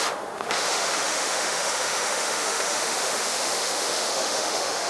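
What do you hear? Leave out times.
River water rushing over rock ledges in shallow, foaming rapids: a steady hiss of churning water.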